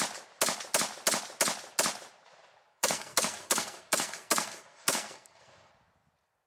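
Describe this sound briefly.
AR-15 carbine fired rapidly in long strings of shots.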